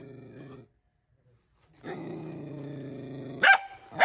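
A frightened dog growling low, once briefly and then longer after a pause, then giving two sharp barks about half a second apart near the end. This is a fearful, defensive warning, which is taken to be a bluff.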